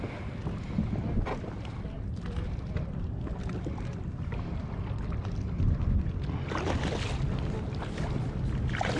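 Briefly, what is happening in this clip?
Steady wind buffeting the microphone, with several bursts of water splashing as a hooked striped bass thrashes at the surface beside the kayak.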